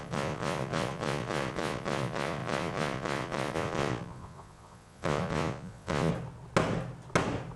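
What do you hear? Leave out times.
Metal meat mallet pounding slices of raw meat flat on a wooden cutting board, tenderising and thinning them.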